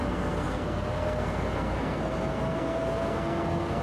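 Tri-Rail diesel locomotive and bilevel coaches moving past along the platform track, the engine running loudly under a single whine that rises slowly in pitch.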